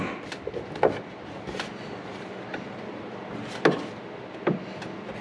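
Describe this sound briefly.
Plastic fuse/relay box cover being handled and pressed into place by hand: a run of sharp clicks and knocks.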